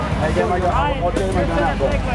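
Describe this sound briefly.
Men's voices shouting and calling out over one another, over a steady low hum.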